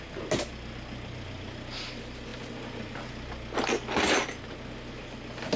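A plastic toolbox is lifted and set down on a counter with a loud clatter about three and a half seconds in, and a locker door clicks open near the end. Under it runs the steady low hum of the boat's engine idling.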